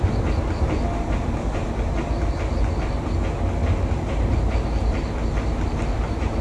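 Small railway shunting switcher running along the yard track: a steady low rumble with a faint, regular ticking, about three a second.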